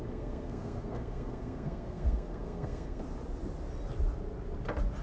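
Footsteps going down an indoor stairway: a few dull, low thumps with some rubbing and handling noise, over a steady low background hum.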